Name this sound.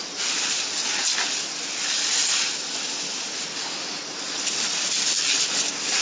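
garden hose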